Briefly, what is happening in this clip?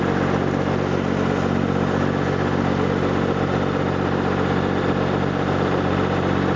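Motorboat engine running steadily at cruising speed, heard from on board, an even drone with a hiss of wind and water over it.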